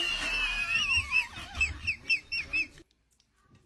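A high-pitched, wavering squeal, then a quick run of short yelping calls, about six in a second, cut off abruptly about three seconds in.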